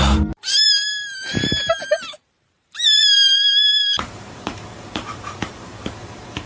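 Two long, high-pitched cat meows, the first starting just under a second in and the second around three seconds in, with a short silence between them. After that comes a quieter noisy stretch with scattered clicks.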